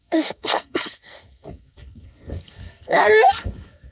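A young child's voice close to the microphone: three short breathy huffs in the first second, then one longer squealing vocal sound whose pitch wavers, about three seconds in.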